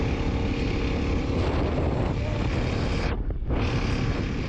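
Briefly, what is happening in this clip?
Dual-sport motorcycle engine running on a gravel road, its pitch rising and falling with the throttle, under wind noise on the microphone.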